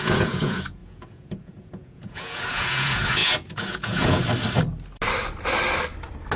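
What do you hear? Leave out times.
Cordless drill with a 13/64 bit boring holes up through a clear windshield panel.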